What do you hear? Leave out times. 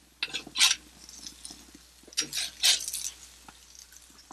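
Slotted metal spatula scraping and clinking against a flat cooking stone as shrimp are stirred, in scattered single strokes.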